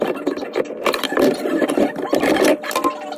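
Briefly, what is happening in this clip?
Clinks, knocks and scrapes of metal parts and hand tools on a garbage disposal's sink mounting ring.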